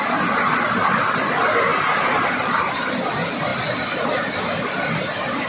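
Mountain stream cascading over boulders: a steady, even rush of water, with a constant high hiss above it.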